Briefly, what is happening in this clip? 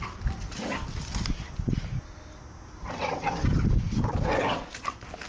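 Two seven-month-old American bulldogs play-fighting.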